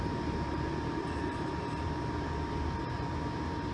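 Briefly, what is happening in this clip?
G scale model freight train running on a garden track: a steady low rumble with a constant thin whine over it.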